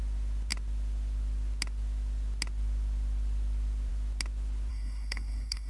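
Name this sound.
computer mouse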